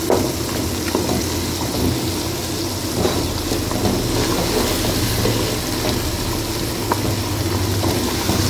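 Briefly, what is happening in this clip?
A wooden spatula stirring a watery meat curry in a large pot: steady sloshing and simmering liquid, with occasional light knocks of the spatula against the pot.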